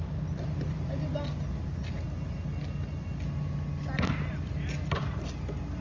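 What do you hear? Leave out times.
A basketball bouncing on an asphalt street.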